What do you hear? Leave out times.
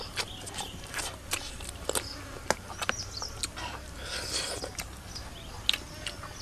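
Eating by hand: chewing and lip smacks, with many small irregular clicks as pieces of chicken and grilled fish are pulled apart, over a faint buzz of insects.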